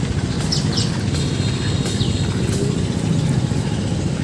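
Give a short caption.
Steady low outdoor rumble of ambient noise.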